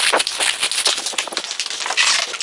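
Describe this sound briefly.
Cardboard boxes and packing material being handled and unpacked: rustling and crinkling with many small knocks and scrapes.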